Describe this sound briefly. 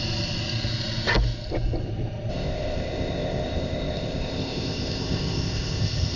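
Muffled underwater sound picked up by a submerged camera: a steady low drone.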